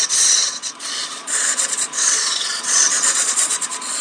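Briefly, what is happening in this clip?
A turning chisel cutting into a large piece of wood spinning on a lathe: a rough, scraping hiss of shavings being cut, which keeps breaking off and coming back as the tool bites and eases off. Under it runs a steady hum.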